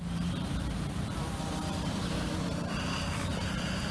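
Bumblebee buzzing in flight close to the microphone, a low steady hum over faint outdoor background noise.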